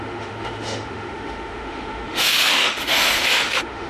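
Three short rasping strokes of a hand tool working on the engine's throttle-body hardware, starting about halfway in, with a sharp click at the end of the last one.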